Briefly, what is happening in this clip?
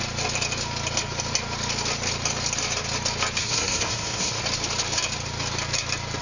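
Benassi 20 HP compact tractor's engine running steadily under load while it drives a Selvatici series 120.35 spading machine through the soil, with a rapid, dense mechanical clatter from the working rig.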